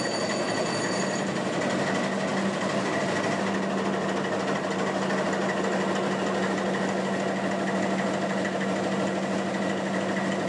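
General Electric diesel engine of a CC 206 locomotive running steadily just after start-up, a loud, even drone with a strong low hum.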